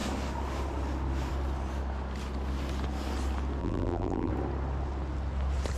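Steady low drone of a low-flying aircraft's engine overhead, heard against wind on the microphone.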